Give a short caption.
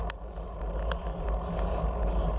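Wind rumbling over the action camera's microphone as a road bicycle rides at speed, with steady tyre-on-asphalt noise and many small clicks and rattles throughout.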